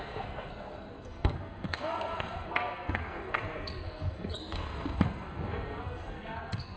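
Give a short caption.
Dodgeballs being thrown and hitting and bouncing on the wooden floor of a large sports hall, with players shouting and calling throughout.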